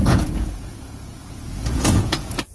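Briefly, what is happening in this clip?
Jeep Wrangler Rubicon crawling slowly over boulders.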